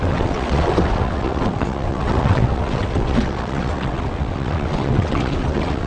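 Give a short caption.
Wind buffeting the microphone over sea water washing against a small fishing boat's hull: a steady low rumbling noise with a few faint knocks.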